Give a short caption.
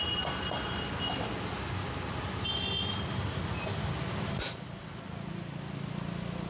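Vehicle horns sounding with passing traffic.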